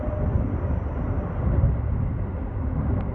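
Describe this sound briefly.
Keio 5000 series electric train running, heard from inside the car with the phone against the window: a steady rumble of wheels on rail.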